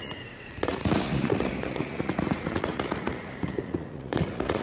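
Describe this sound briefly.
Aerial fireworks display.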